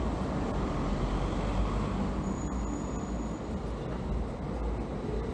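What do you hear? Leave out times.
Steady vehicle and road noise with a heavy low rumble, continuous and without pauses.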